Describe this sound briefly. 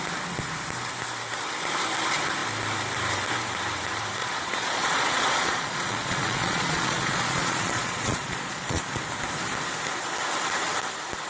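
1 kW fiber laser tube cutter cutting a metal profile: a steady hiss of assist gas from the cutting head, with a low hum underneath. It swells and dips as the cut goes on.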